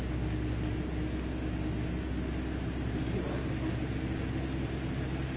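Car cabin noise while driving on a highway in heavy rain: a steady low engine and road drone under a continuous hiss of tyres running through water on the road.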